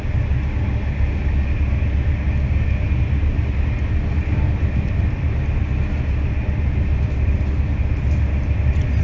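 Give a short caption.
Steady low rumble of a road vehicle driving, heard from inside the cabin, with a few faint clicks.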